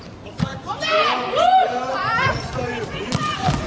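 Indoor volleyball rally: a few sharp smacks of hands and arms striking the ball, with sneakers squeaking on the court in between.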